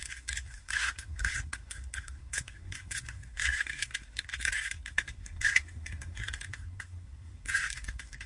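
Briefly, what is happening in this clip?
A knight chess-piece twisty puzzle, a 2x2 mechanism in cast polyurethane resin, being turned by hand through a solve: a continuous stream of irregular soft clicks and clacks as its layers turn.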